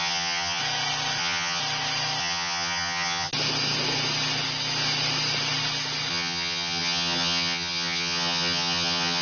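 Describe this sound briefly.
Belt grinder running with a steel knife blade held against the belt: a steady grinding hiss over the motor's hum.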